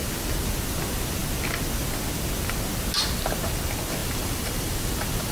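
A few faint clicks and ticks from a small screwdriver and screws being loosened on the printer's small metal cover, with one sharper click about three seconds in, over a low steady hiss.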